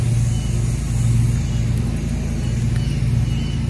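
Steady low hum that swells and fades roughly once a second.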